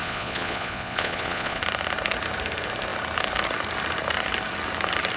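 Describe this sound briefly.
Wood lathe running with a steady motor whine while a paper towel rubs and crackles against the spinning resin-and-wood blank as finish is applied.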